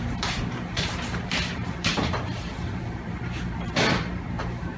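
A few short knocks and clatters of cookware, the loudest about four seconds in as a wooden spoon starts stirring spaghetti in a skillet, over a steady low hum.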